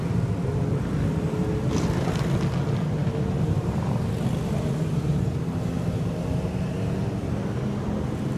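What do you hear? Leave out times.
A large group of motorcycles riding past, their many engines making a continuous rumble.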